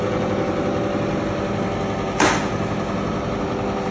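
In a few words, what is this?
extractor fan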